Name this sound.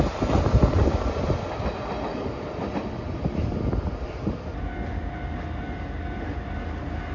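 train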